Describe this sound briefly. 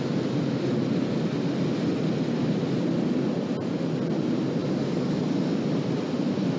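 Loaded two-deck car-carrier freight wagons rolling past at speed, a loud, steady rush of wheels on rail.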